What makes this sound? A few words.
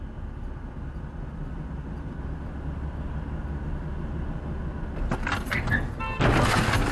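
car crash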